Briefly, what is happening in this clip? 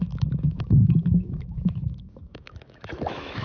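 Muffled underwater sound picked up by a phone in a waterproof case submerged in a swimming pool: a low rumble of water and movement with scattered knocks and clicks.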